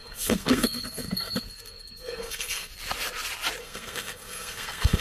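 Heavy iron climbing chain knocking and clanking as it is gripped and hauled on during a climb up a steep rock face: a sharp knock at the start, two about half a second in and two more near the end, with a faint thin high ringing between them.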